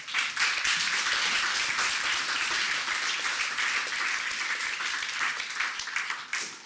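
Audience applauding, a dense patter of many hands clapping that breaks out suddenly, holds steady and dies away near the end.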